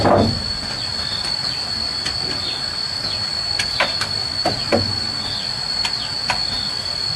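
Insects chirring steadily on one high tone, with a few scattered short knocks, the loudest pair just after the start.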